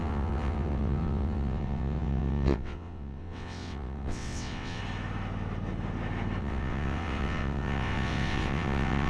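John Deere riding lawn mower's engine running steadily as it is driven. A sharp click comes about two seconds in, after which the engine sound drops a little and then slowly builds again.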